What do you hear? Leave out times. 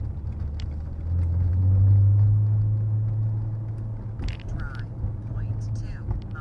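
Car engine and road drone heard from inside the cabin while driving.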